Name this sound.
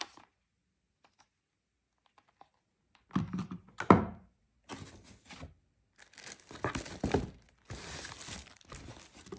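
packaging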